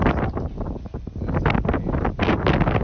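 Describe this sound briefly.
Wind buffeting the microphone: a loud, gusty rumble that rises and falls.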